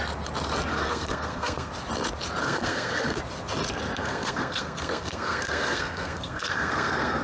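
Knife blade scraping a stick of resin-rich fatwood to raise fine shavings for tinder: several rasping strokes, with small ticks and clicks between them.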